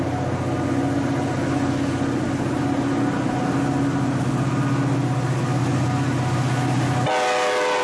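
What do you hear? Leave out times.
MBTA MP36PH-3C diesel locomotive approaching, its engine drone growing steadily louder.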